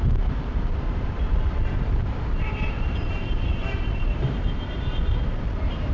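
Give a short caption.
City street traffic: a steady rumble of passing vehicles, with short car-horn toots here and there.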